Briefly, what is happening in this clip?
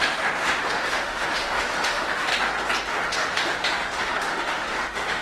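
Audience applauding.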